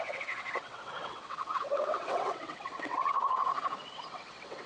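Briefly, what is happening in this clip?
Bat detector output of lesser horseshoe bats' echolocation calls.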